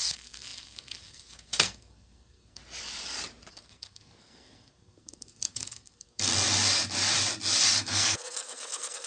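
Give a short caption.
Close rubbing and scraping from handling a tape-wrapped carbon-steel sashimi knife, in scattered short bursts.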